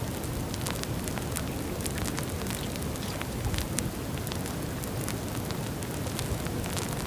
Freixiosa, Miranda do Douro, Portugal. Mapa Sonoro do Rio Douro. Douro River Sound Map
Portugal, February 2014